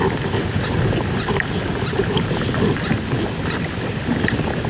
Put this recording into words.
Hydrophone listening in lake Zarasas.